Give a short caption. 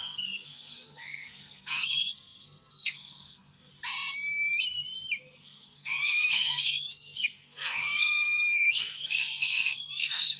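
Lesser sulphur-crested cockatoo chicks calling over and over with high, whistling screeches in runs with short pauses, the begging calls of nestlings reaching for a hand.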